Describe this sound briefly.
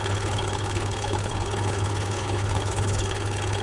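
Steady whirring hum of a Super 8 film projector running.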